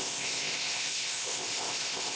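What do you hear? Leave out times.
Compressed-air blow gun hissing in one long continuous blast, aimed at the peeling paint on a car's plastic rear bumper.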